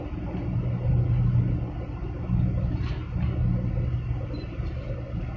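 Low, continuous engine rumble from a large container ship and the harbour craft working it out of port, wavering slightly in level.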